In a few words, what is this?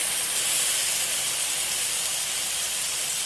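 frying food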